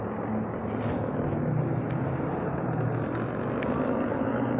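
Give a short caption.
Steady wind and tyre noise from a Begode Nikola+ electric unicycle rolling over brick paving, growing gradually louder.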